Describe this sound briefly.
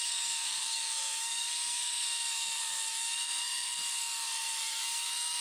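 Small angle grinder with a sanding disc running against a leaf-spring steel cleaver blade.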